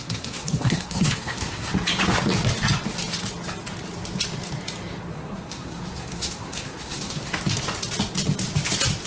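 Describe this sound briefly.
Two puppies playing on a tile floor: irregular claw clicks and scrabbling paws.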